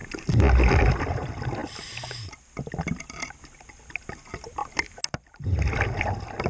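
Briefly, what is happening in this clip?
Underwater recording of a diver's regulator breathing.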